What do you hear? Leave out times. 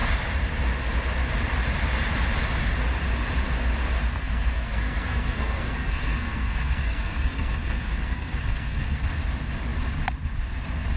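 Wind buffeting the microphone of a camera on a fast-moving motor scooter: a loud, steady rush with a heavy low rumble.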